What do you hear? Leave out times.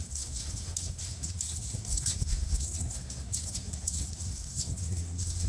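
A horse's hooves trotting on a sand arena, a faint patter of many small irregular beats under a steady low rumble.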